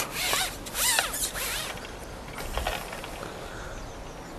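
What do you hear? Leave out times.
Carbon fishing pole or landing-net handle sections being fitted and slid together.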